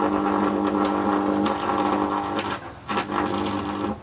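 High-voltage arc, at about 5,000 volts, drawn from an insulated chicken stick onto a neon test screwdriver, giving a loud, steady electrical buzz as it burns the screwdriver. The arc breaks off about three seconds in, strikes again for about a second, and flares once more briefly at the end.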